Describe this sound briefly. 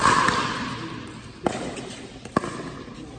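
Pickleball rally.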